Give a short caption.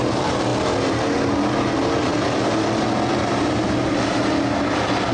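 A field of Crate Late Model dirt-track race cars, running GM 602 crate small-block V8 engines, racing at speed. Several engines rise and fall in pitch in overlapping waves, making a loud, unbroken din.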